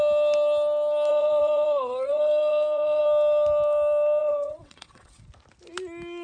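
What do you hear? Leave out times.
A man's voice intoning long, held ceremonial calls.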